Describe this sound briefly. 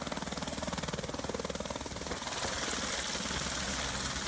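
Turbine helicopter hovering low with a steady rotor chop and engine whine.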